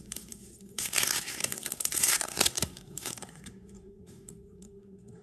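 Wrapper of a basketball trading card pack crinkling and tearing as it is ripped open, loudest in the middle couple of seconds. A few faint ticks follow near the end.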